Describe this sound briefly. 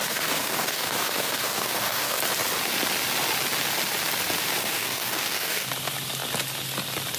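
Heavy rain pouring down in a dense, steady rush.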